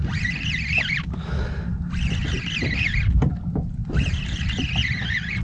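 Spinning fishing reel being cranked in three short spurts of about a second each, whirring and clicking, as the angler works a hooked fish in. A steady low rumble of water and wind lies underneath.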